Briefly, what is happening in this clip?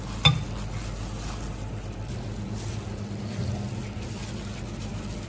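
Chicken legs deep-frying in hot oil in a wok, a steady sizzle.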